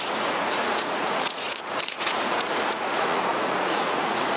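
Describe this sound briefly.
Bible pages being turned and handled, a continuous papery rustling with many small crackles, picked up close by a clip-on microphone.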